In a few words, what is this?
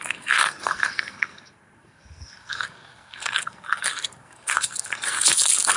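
footsteps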